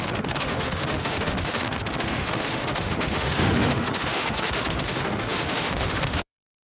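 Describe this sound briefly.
Speedboat under way at speed: steady wind buffeting the microphone over the boat's engine and rushing water.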